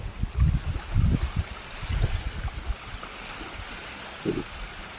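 Puppy digging angrily in sand with its front paws, making low scraping thumps in several bursts, with a short growl about four and a half seconds in.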